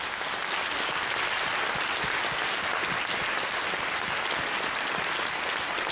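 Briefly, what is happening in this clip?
Audience applauding.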